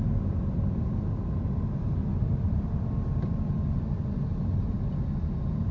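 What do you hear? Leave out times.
Steady low rumble of a car driving in city traffic: engine and road noise.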